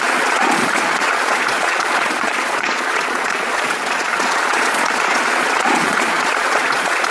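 An audience applauding steadily: many hands clapping at once.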